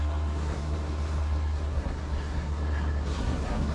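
Fishing boat running steadily under way: a constant low engine drone under the rush of water past the hull, with wind on the microphone.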